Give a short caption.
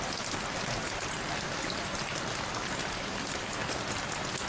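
Steady gentle rain falling: an even hiss with many small, sharp drop ticks scattered through it.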